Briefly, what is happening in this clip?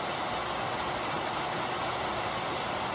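Ecovacs T8 auto-empty station's suction motor running steadily, a rush of air with a high whine.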